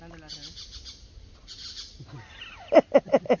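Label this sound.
bird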